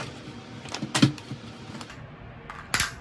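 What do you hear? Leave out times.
Light clicks and taps of kitchen handling.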